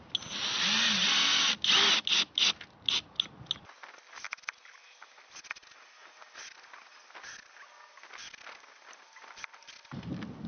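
24-volt cordless drill-driver driving screws into a plastic RV water fill dish. It runs steadily for about a second and a half, then in several short bursts. After that come a few separate sharp clicks, about one a second.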